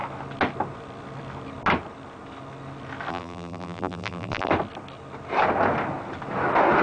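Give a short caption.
Irregular sharp clicks and knocks of plastic frame parts being fitted by hand on a corrugated-plastic housing.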